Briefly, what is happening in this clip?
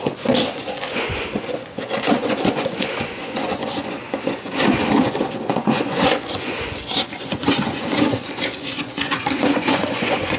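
Cardboard box being opened and handled: scratchy rustling and scraping of cardboard with many small knocks as the flaps are pulled open and a nutcracker figure is drawn out.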